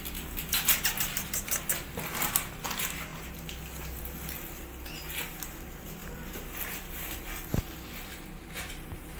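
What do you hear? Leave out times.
Cats' paws scratching and rustling on cardboard inside a box: irregular light scrapes and clicks.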